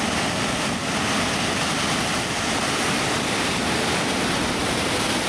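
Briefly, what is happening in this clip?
Heavy surf breaking and washing over a rocky shore, a loud, steady rush of foaming water that swells and eases slightly.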